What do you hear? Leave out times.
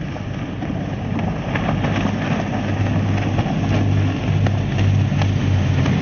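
Boat engine running steadily under way.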